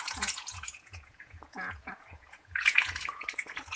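Ducks dabbling their bills in a metal bowl of watery feed: rapid wet slurping and splashing, in two bursts, the first right at the start and the second from a little under three seconds in.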